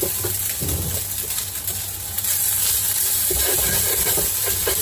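Egg fried rice sizzling in an oiled metal wok, with a wooden spatula stirring and scraping it through the pan in scattered light scrapes: the sound of the rice frying well.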